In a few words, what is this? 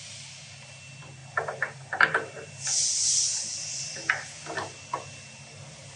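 test bench cam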